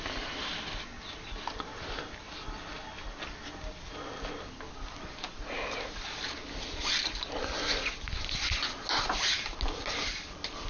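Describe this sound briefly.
Nylon paracord being pulled through the loops of a knotwork mat, making soft, irregular rasping swishes.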